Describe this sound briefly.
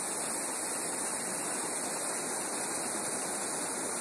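Steady rushing hiss of the Ammonoosuc River's falls cascading over granite ledges into pools, recorded on a phone microphone.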